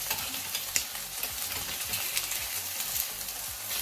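Beef patties and an egg sizzling in hot oil in two pans, crackling steadily, with a metal spoon scraping and tapping in the small egg pan as the yolk is broken up.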